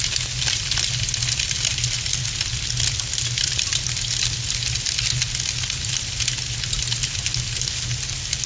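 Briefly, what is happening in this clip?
Wood fire crackling in a fireplace: a dense, unbroken run of small sharp pops and snaps over a steady low rumble.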